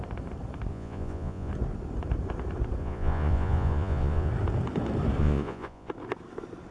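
Camera handling noise on the camcorder's microphone: a low rumble with scattered clicks and knocks, swelling about three seconds in while the camera is swung around and dropping off again near the end.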